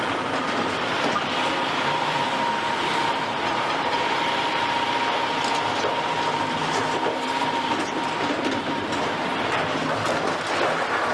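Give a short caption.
Cat 352F XE hydraulic excavator's 12.5-litre Cat C13 ACERT diesel running under load as it digs with its bucket in demolition rubble, with a steady high whine and a few sharp knocks of stone and steel.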